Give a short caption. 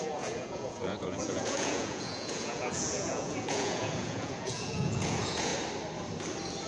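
Squash rally: the ball cracks off rackets and thuds against the court walls at irregular intervals, ringing in a large hall, over steady background chatter.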